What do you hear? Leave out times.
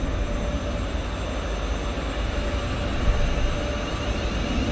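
British Rail Class 350 Desiro electric multiple unit pulling in along a station platform. Its low rumble and the hiss of wheels on rail grow louder as it nears, with a steady whine running under them.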